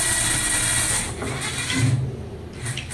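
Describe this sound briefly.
Small electric motors and their plastic gear trains whining under load as they drive two chained toy cars against each other in a tug of war, an original LEGO motor against a knockoff.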